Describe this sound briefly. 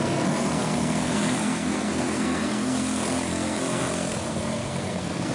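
A pack of quarter midget race cars with single-cylinder Briggs & Stratton Animal engines running together at racing speed. They make a steady, loud drone whose pitch rises and falls as the cars circle the track.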